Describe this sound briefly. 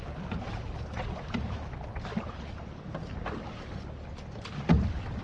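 Outrigger canoe (va'a) being paddled.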